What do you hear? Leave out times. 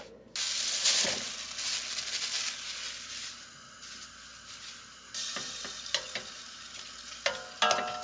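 Beef chunks sizzling as they stir-fry in sesame oil in a stainless steel pot. A spatula scrapes and clicks against the pot.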